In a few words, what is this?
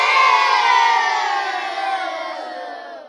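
crowd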